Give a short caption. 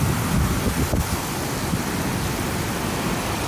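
Heavy rain pouring steadily in a torrential downpour, an even hiss.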